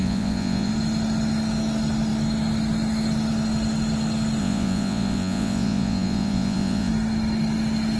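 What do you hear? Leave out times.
Northrop F-5 jets' twin General Electric J85 turbojets idling on the ramp: a steady loud rush with a constant high whine over a low hum.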